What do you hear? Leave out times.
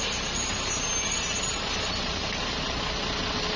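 Hitachi hydraulic excavator's diesel engine running steadily as its boom works in a tree, with a faint tone that comes and goes and a couple of brief knocks.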